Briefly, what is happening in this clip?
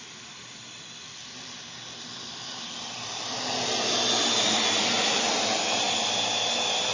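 Parrot AR.Drone quadcopter's four rotors running with a steady whirring hiss and a faint whine. The sound fades as the drone flies off and gets louder again as it comes back close.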